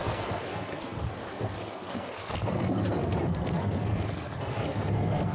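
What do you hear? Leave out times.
Loud wind buffeting the microphone, with water splashing and lapping.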